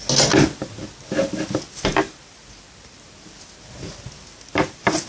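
Light clicks and rustles of handling as hands wind a doll's hair around a thin stick, in scattered bursts with a hush of about two seconds in the middle and a few sharper clicks near the end.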